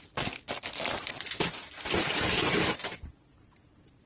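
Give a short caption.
Crinkling and tearing noises of material being handled by hand. They come in several bursts.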